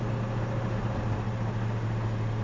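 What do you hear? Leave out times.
1971 Chevelle SS454's 454 big-block V8 with FiTech throttle-body fuel injection, running at a steady cruise with a constant low drone.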